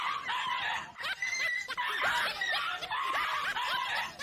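A frightened dog yelping over and over in short, high cries that rise and fall, several a second.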